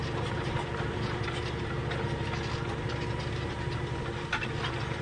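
Tractor engine running steadily under load, pulling a reversible plough through the soil, heard from the cab. A few light knocks and rattles come about four seconds in.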